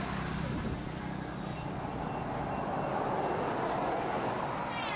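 A motor vehicle running: a low engine hum in the first second under a steady rushing noise, with a short high falling sound near the end.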